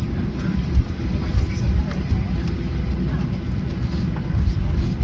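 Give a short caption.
Cabin noise of a Boeing 737-800 taxiing after landing: a steady low rumble from the CFM56 engines at idle and the airframe rolling on the taxiway, with indistinct passenger chatter under it.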